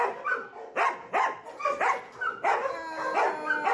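A puppy barking in a quick run of short, high yips, about two to three a second. About two and a half seconds in, it gives a long whine that falls in pitch.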